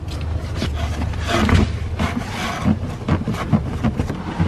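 Rear seat side bolster being pushed and fitted into place against the carpeted trunk trim: rustling and rubbing of upholstery and carpet with several small plastic clicks and knocks, the loudest a little under one and a half seconds in.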